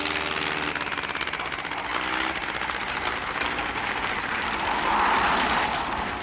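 Piston engine and propeller of a Hawker Hurricane fighter running as it lands and rolls along a dirt airstrip. The sound swells about five seconds in as the plane passes close.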